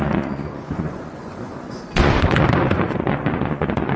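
Fireworks finale barrage: aerial shells bursting in rapid succession, with a much louder burst about two seconds in followed by dense crackling that fades away.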